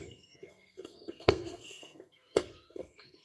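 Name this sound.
football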